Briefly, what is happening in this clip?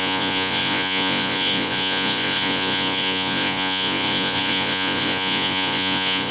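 LS-swapped 1966 Canso's V8 idling steadily through its dual exhaust.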